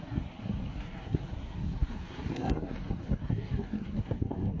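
Wind buffeting the microphone in an uneven low rumble, over a small scooter engine running on the move.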